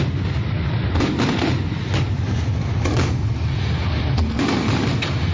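Fireworks display: aerial shells bursting in a fast, uneven string of sharp bangs over a continuous low rumble.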